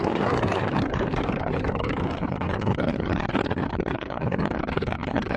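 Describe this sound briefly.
Strong wind buffeting the camera microphone: a loud, steady rushing noise.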